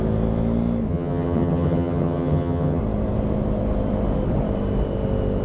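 KTM 390 Duke's single-cylinder engine pulling steadily while the bike is ridden on the open road, with wind rush. The engine note drops slightly about half a second in, then holds steady.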